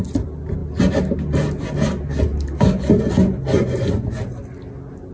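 Kitchen knife slicing through raw chicken on a wooden cutting board: irregular scraping strokes with light knocks of the blade on the wood.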